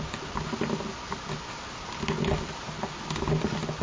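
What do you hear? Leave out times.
Hands handling a plastic action figure, with small scattered clicks, taps and scrapes as it is fitted onto its display stand.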